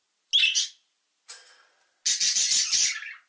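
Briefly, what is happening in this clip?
A run of animal calls in several kinds.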